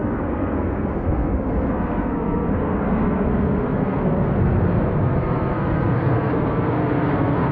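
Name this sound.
jet aircraft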